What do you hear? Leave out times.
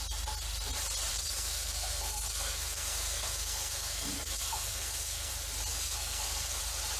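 Garlic and green chilli paste sizzling in hot oil with cumin seeds, being stirred with a wooden spatula in a kadhai.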